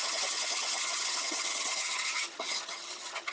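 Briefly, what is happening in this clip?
Sandpaper rubbing back and forth in quick strokes on the wooden body of an electric guitar, along the edge of the binding, making a dry hiss.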